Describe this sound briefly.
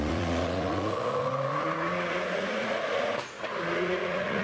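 Car engine being revved hard, its pitch climbing and falling again and again.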